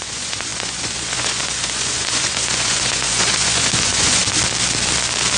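Static hiss with faint scattered crackles and a low hum, growing steadily louder and then cutting off abruptly at the end.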